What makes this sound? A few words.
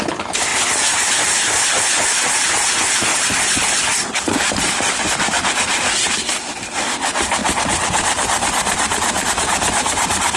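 brush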